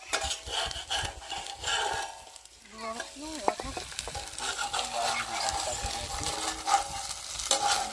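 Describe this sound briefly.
Metal spatula scraping and tapping on a large iron griddle as an egg-topped flatbread fries on it, with faint sizzling.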